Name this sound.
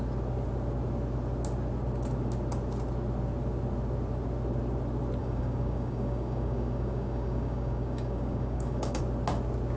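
screwdriver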